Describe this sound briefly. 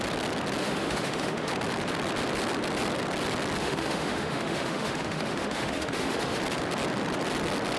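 Loud, steady wind rush over the microphone of a motorcycle riding at motorway speed, with the bike's running noise blended into it.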